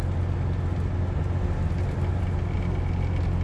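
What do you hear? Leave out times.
Inside the cab of a 2008 Toyota Hilux 2.5 turbodiesel pickup at about 80 km/h: a steady low rumble of engine, tyres and drivetrain.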